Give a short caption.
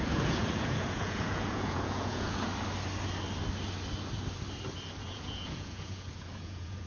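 A motor vehicle engine running with a steady low hum and broad noise, slowly growing fainter.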